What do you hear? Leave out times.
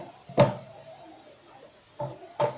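Hands working soft bread dough in a bowl, giving a string of dull thumps and knocks, about seven of them.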